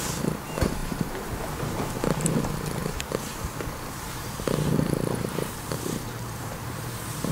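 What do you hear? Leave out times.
Domestic cat purring close up.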